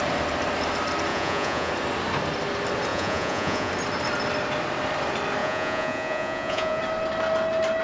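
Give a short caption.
Case IH Quadtrac tractor running under load while pulling a 47-row Case IH 2160 Early Riser corn planter.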